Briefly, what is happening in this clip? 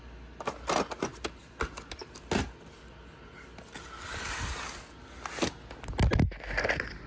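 Plastic VHS clamshell cases clacking and knocking as they are handled and stacked on a wooden floor.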